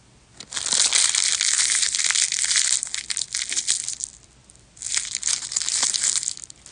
Crinkling up a foil wrapper